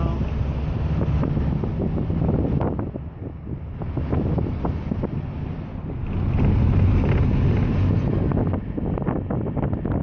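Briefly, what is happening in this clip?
Bus driving over a rough dirt road: a low engine and road rumble full of rattles and knocks, with wind buffeting the microphone at the open window.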